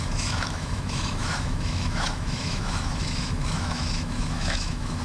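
Long-haired cat purring steadily in contentment while a pet brush is pulled through its fur in short scratchy strokes, about two a second.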